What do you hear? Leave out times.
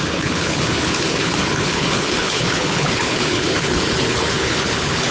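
N scale model freight trains running on Kato Unitrack.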